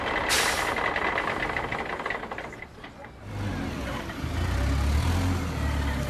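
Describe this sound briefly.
Radio-controlled model truck, a converted Bruder Mack Granite, driving.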